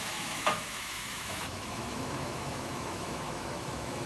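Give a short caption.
Tissue paper rewinding machine running steadily, rollers and drives making a continuous machine noise.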